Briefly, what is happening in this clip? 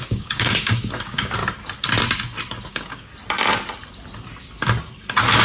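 Clockwork motor of a mid-1920s Bing OO-gauge 2-2-2 tank engine being wound with its key.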